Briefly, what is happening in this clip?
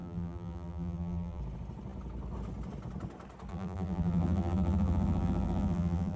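A single-cylinder air-cooled diesel engine, taken off a generator, running as the mini Peterbilt truck it powers drives along. Its pitch shifts in steps.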